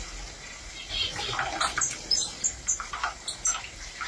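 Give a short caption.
A flock of European goldfinches bathing in a shallow basin of water: irregular flurries of splashing and wing-fluttering in the water, with short high chirps scattered among them.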